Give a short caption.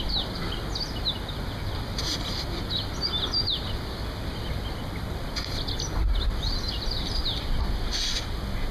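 Many small birds chirping, with short high calls overlapping continuously.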